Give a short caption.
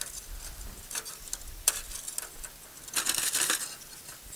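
Chunks of Royal Oak lump charcoal taken from a foil pan and dropped by hand into a metal Weber chimney starter, clinking and clattering in irregular bursts with short pauses between them.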